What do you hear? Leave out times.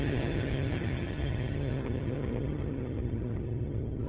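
Low steady rumble of room noise.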